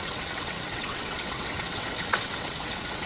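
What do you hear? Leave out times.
A steady, unbroken high-pitched chorus of night insects over a faint background hiss.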